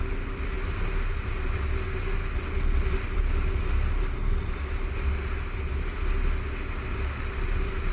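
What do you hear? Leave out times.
Kawasaki KLR 650's single-cylinder engine running at a steady cruise, with heavy wind buffeting on the microphone and tyre noise on gravel.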